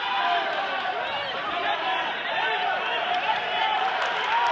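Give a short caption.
Spectators in an echoing gym yelling and shouting encouragement at a wrestling bout.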